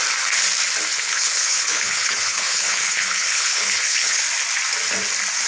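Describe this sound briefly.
Raw meat pieces sizzling as they fry in hot oil in a black kadai on a gas burner, with a metal spoon scraping and clicking against the pan as they are stirred.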